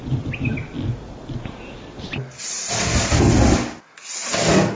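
Aerosol spray can hissing in two bursts, about a second and a half and then half a second long, sprayed into a wood fire in a fireplace to get it burning; a low rumble runs under the hiss. The bursts start about two and a half seconds in, after a faint, quiet stretch.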